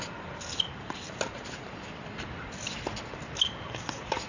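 Tennis rally on a hard court: racket hits and ball bounces, a sharp pop every second or so, the two loudest near the end, with scuffing footsteps and short squeaks between them.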